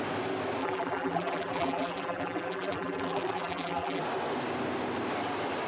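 Engines of several IMCA Modified dirt-track race cars, small-block V8s, running hard in a race. They make a loud, steady mix of overlapping engine tones that waver in pitch.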